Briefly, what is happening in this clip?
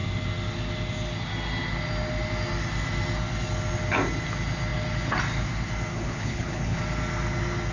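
Boom truck's diesel engine running steadily with a low hum, and three short knocks.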